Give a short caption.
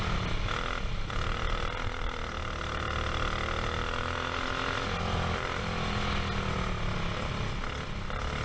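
Dirt-track racing kart engine running hard at high revs, heard from on board.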